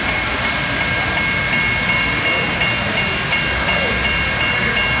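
N scale model container train running on the layout amid steady exhibition-hall noise, with two steady high tones. From about one and a half seconds in, a high pulsing tone repeats about three times a second.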